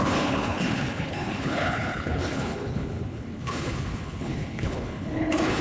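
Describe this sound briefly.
Badminton rackets striking a shuttlecock during a rally.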